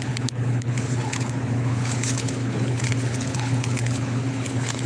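Supermarket background noise: a steady low hum with scattered light clicks and crackles over it.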